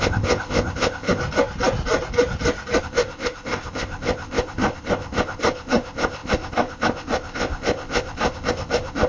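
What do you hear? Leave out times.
Narrow-bladed hand saw crosscutting a wide wooden board in quick, steady back-and-forth strokes, with sawdust building at the kerf.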